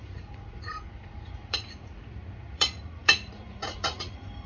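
Metal spoon and fork clinking against a dinner plate: about five short, sharp clinks, the loudest about two and a half seconds in.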